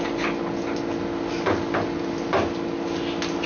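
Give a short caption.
Scattered light clicks and knocks of a tea cup and thermos being handled.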